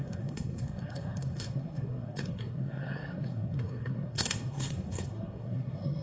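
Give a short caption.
Crab leg shells being cracked and snapped apart by hand: a string of sharp, crisp clicks and cracks.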